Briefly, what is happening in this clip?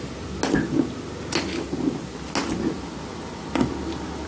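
Metal potato masher working boiled potatoes in an enamel pot: soft squelching of the mash.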